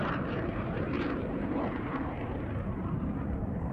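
Jet noise from Blue Angels F/A-18 jets passing overhead: a loud, dense rushing sound whose high end fades over the last couple of seconds as they move away.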